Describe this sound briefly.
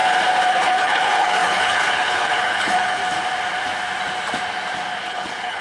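Class 185 electric locomotive (Bombardier TRAXX) running light without a train. Its electric whine sounds in several steady tones and fades steadily as the locomotive moves away.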